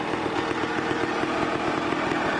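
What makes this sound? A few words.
dirt bike engine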